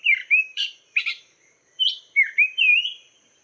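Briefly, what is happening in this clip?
Poksay mandarin, a laughingthrush, singing a long run of fast, varied whistled phrases with short pauses between bursts.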